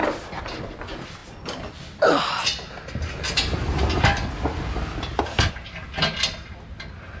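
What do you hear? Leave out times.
Scattered metallic clinks and knocks of hand tools and car parts being handled during work on the car, with a few louder thumps.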